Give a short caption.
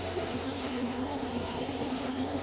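Gravity-feed paint spray gun hissing steadily with compressed air as it lays a coat of pearl mixed into clearcoat, over a steady mechanical hum.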